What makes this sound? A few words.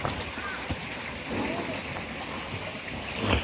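stream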